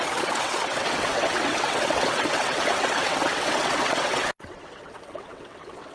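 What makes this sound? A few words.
water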